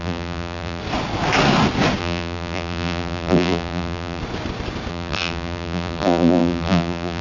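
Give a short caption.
A cardboard box being opened by hand: a blade scraping along the packing tape on the seam, and a scattering of sharp taps and knocks as the box and its flaps are handled.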